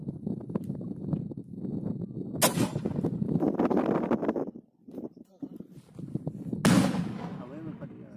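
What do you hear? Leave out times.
A rifle grenade fired from a 7.62 mm SLR.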